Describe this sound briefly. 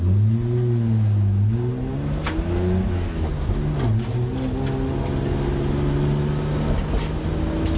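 BMW E30 320i's straight-six engine heard from inside the cabin as the car pulls away from a pit stop.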